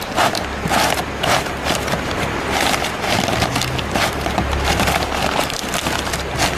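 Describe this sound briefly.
Green palm leaves rustling and crackling in irregular bursts as they are handled and pressed against bamboo poles.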